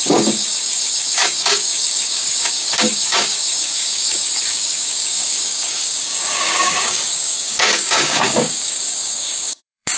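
Steady high insect drone of the forest, with scattered sharp knocks and a few duller thumps.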